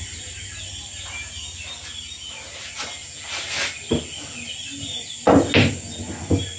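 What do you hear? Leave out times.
Pool balls knocking: a cue striking the ball and hard balls colliding on the table, a few sharp knocks spread out.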